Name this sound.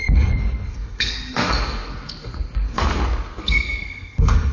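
badminton rally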